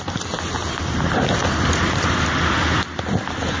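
Footsteps and rustling through dry grass and brush, with many small crackles of dry stems being pushed aside.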